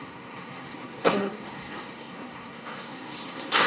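A filleting knife drawn along a flatfish's backbone to lift a fillet, giving two short scraping strokes, one about a second in and one near the end, over a steady kitchen hum.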